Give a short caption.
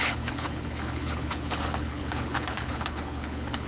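Small irregular clicks and taps of hands handling a plastic HO-scale model freight car and a pin vise, while wire is pushed through holes drilled in the car. A steady low hum sits underneath.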